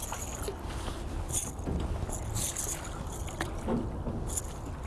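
Hooked smallmouth bass splashing at the surface beside the boat as it is brought to the net: several short splashes over a steady low rumble.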